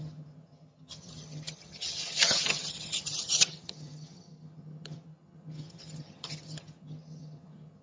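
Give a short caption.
Pages of a small paper instruction booklet being turned and handled by hand.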